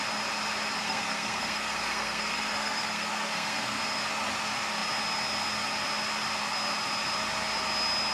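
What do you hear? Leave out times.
IKAWA Home hot-air coffee roaster running while roasting a batch of green beans. Its fan makes a steady, rushing whir, with a constant low hum and a thin high whine over the air noise.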